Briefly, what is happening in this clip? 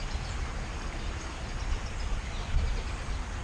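Creekside outdoor ambience.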